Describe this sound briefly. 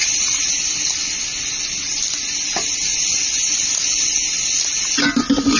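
Knife cutting green onion stalks against an aluminium plate, faint taps over a steady hiss.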